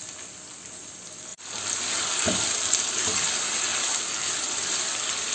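Boneless chicken cubes sizzling as they fry in hot oil in a pan, stirred with a silicone spatula. The sizzle becomes louder and steady about one and a half seconds in.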